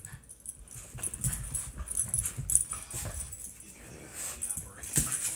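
Two dogs, a Schnoodle and a pit bull puppy, play-wrestling: irregular scuffling and breathy dog noises.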